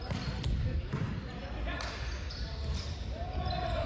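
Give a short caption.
Indoor volleyball play on a wooden court in a large, echoing sports hall: the ball being struck and bouncing on the floor, with players calling and shouting.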